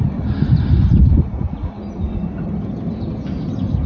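Low rumble of wind buffeting the phone's microphone on an open boat deck, with a stronger gust about a second in.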